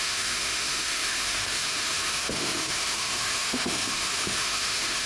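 Diced potatoes and onions sizzling steadily in a stainless steel pot, with a few light taps about two and three and a half seconds in.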